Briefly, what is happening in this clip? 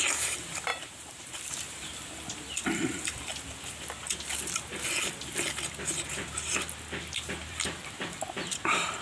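Close-up eating sounds of a person chewing pork leg and rice by hand: irregular wet smacks and short clicks of mouth and fingers.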